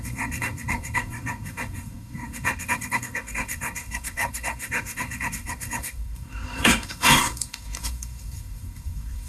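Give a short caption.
Faber-Castell pastel pencil scratching across pastel paper in quick strokes, with a dense run of rapid strokes early on. There are a few sharp clicks.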